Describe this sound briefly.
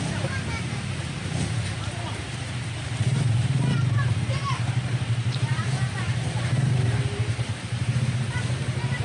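A motor engine running nearby.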